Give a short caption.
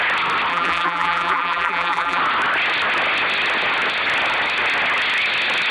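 Steady loud rush of wind and water on a sailing dinghy under way through choppy water.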